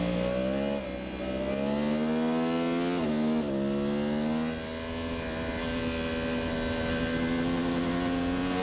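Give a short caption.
Yamaha R1's crossplane inline-four engine at full racing pace, heard from on board the bike, its pitch repeatedly climbing under acceleration and falling at gear changes and throttle lifts.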